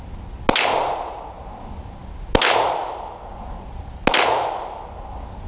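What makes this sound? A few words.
pistol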